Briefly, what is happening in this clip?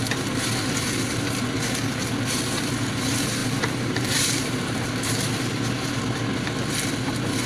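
Steady sizzling hiss from a stainless steel pot of chicken, potatoes and carrots cooking on the stove.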